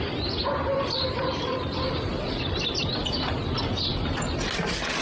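Small birds chirping now and then over an outdoor background hiss, with a faint steady hum in the middle. A few knocks and rustles near the end.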